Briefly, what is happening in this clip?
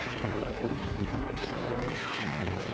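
A battle sound track of continuous gunfire and explosions, with several high whistles that fall in pitch.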